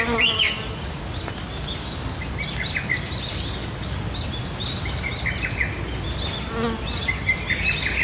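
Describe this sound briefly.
Forest birds chirping.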